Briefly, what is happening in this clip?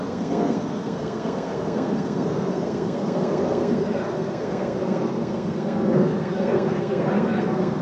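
Several men's voices talking and calling out at a distance across an open field, over a steady background hiss.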